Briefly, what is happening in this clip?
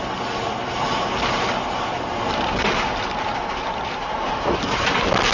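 Car collision heard from inside a dash-cam car. Road and engine noise builds while driving.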